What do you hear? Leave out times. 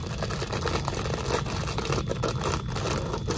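Plastic wrapper of a sleeve of Club crackers crinkling and rustling on and off as it is opened and a cracker is pulled out.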